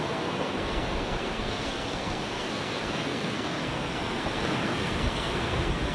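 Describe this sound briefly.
Ocean surf breaking and washing up over a pebble beach in a steady, swelling rush of water, with wind buffeting the microphone now and then in the later part.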